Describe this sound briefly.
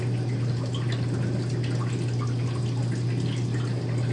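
Kitchen tap running into a stainless steel sink, with scattered drips and small splashes.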